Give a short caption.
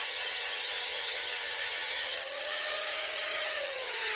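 Angle grinder with an abrasive cut-off wheel cutting through 5160 spring steel leaf spring: a loud, steady high whine with a harsh grinding hiss.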